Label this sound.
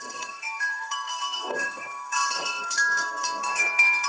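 wind chime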